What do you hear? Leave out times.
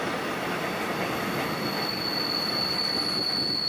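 Electric-hauled container freight train passing through a station without stopping: a steady rumble and clatter of the wagons' wheels on the rails.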